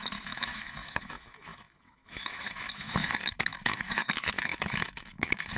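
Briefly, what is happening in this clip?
Tall grass brushing and scraping against a camera mounted on a moving dog's harness: a dense, irregular rustling broken by several brief dropouts.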